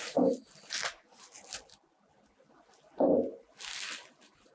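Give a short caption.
Stylus writing on an interactive display screen.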